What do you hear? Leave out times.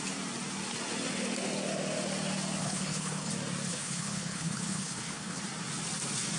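Steady low hum of a running motor, like an idling engine, with faint high rustle over it.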